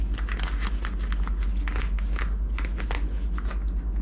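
Piping bag rustling and crinkling as hands work a coupler into it, with a scatter of small sharp clicks, a few louder ones between two and three seconds in, over a steady low hum.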